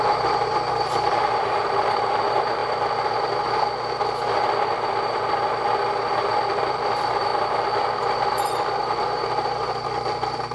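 Mockmill 200 stone grain mill running, its motor and millstones grinding hard white wheat into flour with a steady whirring hum that eases slightly near the end.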